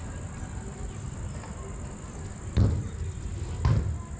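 A volleyball being hit twice, about a second apart, the second a forearm bump; each is a sharp slap. Behind it runs a steady high-pitched insect drone.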